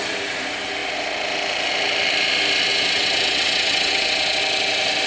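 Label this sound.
wood lathe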